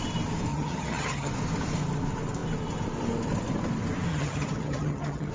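Steady rumble of a road vehicle running along, engine and road noise continuous.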